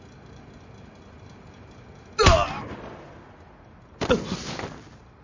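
Two punch impacts in an anime fight, each with a man's pained grunt, about two and a half and four seconds in; the first is the louder. A low, steady hum runs before them.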